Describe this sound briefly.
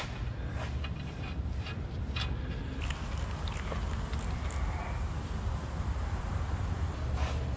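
Scattered clicks and knocks of tools and metal parts being handled during suspension reassembly, over a steady low hum.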